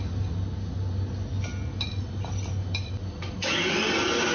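A few sharp clinks of a steel or glass utensil over a steady low hum. About three and a half seconds in, an electric mixer grinder starts and runs loudly with a whining motor, grinding the roasted coconut.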